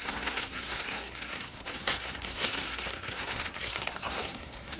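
Thin plastic bag crinkling and crackling as hands twist and pull at it to get it open.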